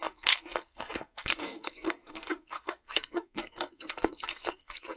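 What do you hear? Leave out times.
A person chewing food close to the microphone.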